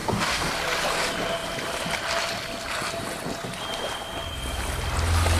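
Wind and water noise aboard a sailing pirogue under way on a choppy sea. A low rumble builds about four and a half seconds in.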